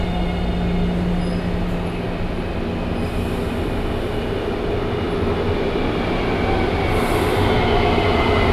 Sun Yat-sen Memorial Hall Station - soundwalk
From the underground passage into the MRT station, Sony PCM D50 + Soundman OKM II
Xinyi District, Taipei City, Taiwan